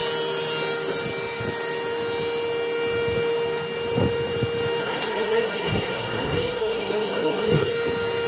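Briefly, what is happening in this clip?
Wood being worked with a power tool.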